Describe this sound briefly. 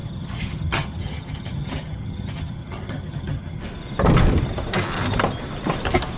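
A door being unlatched and pulled open.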